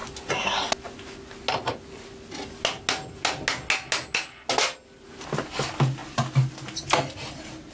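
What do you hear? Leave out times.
Irregular metallic knocks, taps and clinks as steel parts of a tire power hammer (a shaft, pillow-block bearings, a wheel hub and a wrench) are handled and fitted together on a steel workbench.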